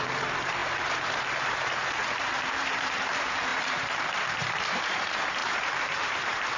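A large audience applauding, with dense, steady clapping.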